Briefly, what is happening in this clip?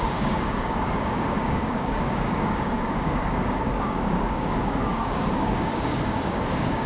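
Trains running on the tracks beside the station.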